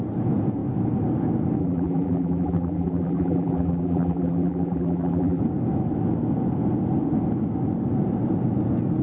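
Steady, even drone of airplane cabin noise heard from a passenger seat while the plane is on its approach to land.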